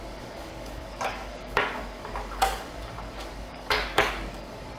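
About five light knocks and clatters as a metal computer power supply case is handled and set down on the printer's base.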